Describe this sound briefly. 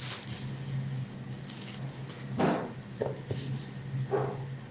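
A plastic bag rustling and crinkling in short bursts as vegetables are handled.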